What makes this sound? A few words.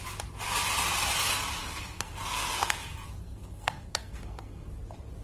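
toy RC car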